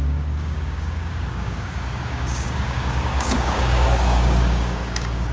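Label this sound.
ratchet wrench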